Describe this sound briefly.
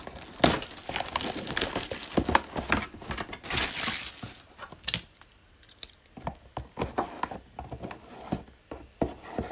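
A trading-card hobby box being opened by hand: its wrapping tearing and crinkling, with scattered knocks and thumps of cardboard as the box and its packs are handled.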